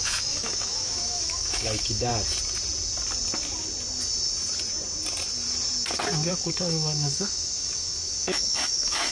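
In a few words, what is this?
knife scraping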